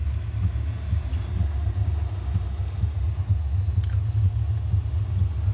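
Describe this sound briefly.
Running desktop computer's cooling fans giving a steady low drone, with a few faint clicks.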